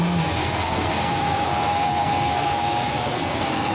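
Steady hum and hiss of an HO scale model railroad layout, with one steady high tone held throughout.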